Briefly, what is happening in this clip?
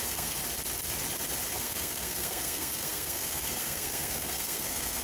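Heavy thunderstorm rain falling steadily, a constant hiss.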